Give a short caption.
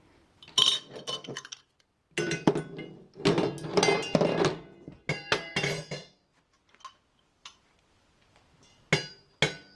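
Metal cart tubes clinking and knocking against each other and the table as the frame and poles are handled and fitted together.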